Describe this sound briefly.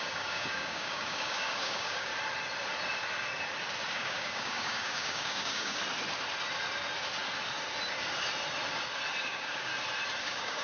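A train rolling past close by: a steady, loud rush of steel wheels on the rails that keeps up without a break.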